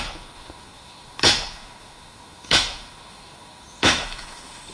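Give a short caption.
Hammer blows ringing on iron.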